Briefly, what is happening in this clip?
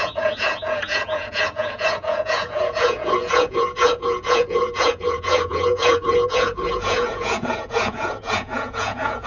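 Steel hand file rasping along a palm-wood axe handle in quick, even back-and-forth strokes, the strokes carrying a ringing pitch.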